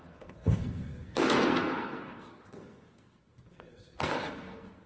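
A baseball pitch in a big echoing gym: a low thud as the pitcher's stride foot lands, then the ball smacks into the catcher's mitt with a loud pop that rings out for about a second. A second sharp smack of a ball into a glove comes near the end.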